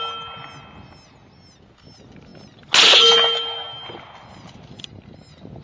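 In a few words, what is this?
rifle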